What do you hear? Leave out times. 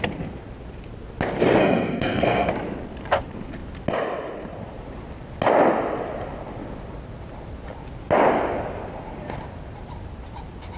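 Shotguns firing at driven game birds.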